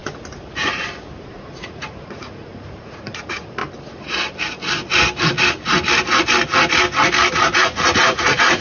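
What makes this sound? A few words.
rasping strokes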